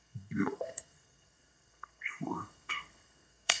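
Soft wordless voice sounds from a person between sentences: a short falling hum early on, a few brief murmurs, and small clicks.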